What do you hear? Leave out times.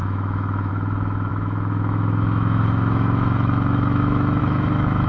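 Cruiser motorcycle's engine running steadily while riding.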